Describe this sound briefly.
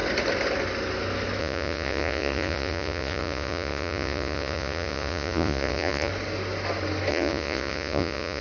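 Caterpillar 302.5C mini excavator's diesel engine running steadily while it digs sand with its bucket, the engine and hydraulics humming throughout.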